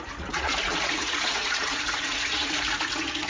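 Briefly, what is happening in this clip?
Japanese squat toilet flushing from its wall push-button.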